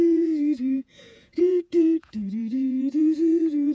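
A person humming a tune unaccompanied: a run of held notes stepping up and down, with short breaks between phrases.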